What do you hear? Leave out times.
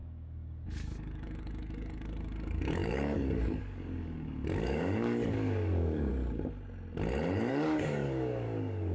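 BMW F10 520i engine free-revving while parked, heard through a de-catted Armytrix valvetronic exhaust with quad tips.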